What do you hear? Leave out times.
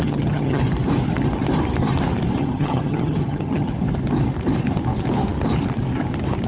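Long freight train of loaded flatcars rolling past at close range: a steady rumble of steel wheels on rail with many sharp clacks as the wheels cross rail joints and switches.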